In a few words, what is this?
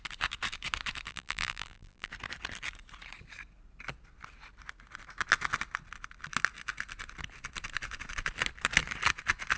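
toy knife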